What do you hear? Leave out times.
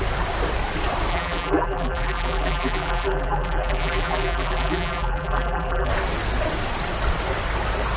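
Dead air of an overnight outdoor recording: a steady rushing hiss like a running stream over a low hum.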